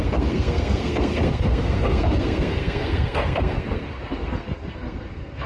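Kintetsu 22000 series ACE electric express train pulling away and receding. Its wheels clack over the rail joints several times, and the running sound fades as it goes.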